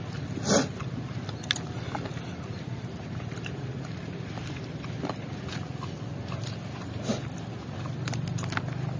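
Chewing and biting on seblak with chicken feet: scattered soft mouth clicks and smacks, a louder one about half a second in and a cluster near the end, over a faint steady low hum.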